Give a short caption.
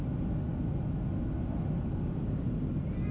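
Steady cabin noise inside a Boeing 737-700 on descent, from its CFM56-7B engines and the air rushing past the fuselage.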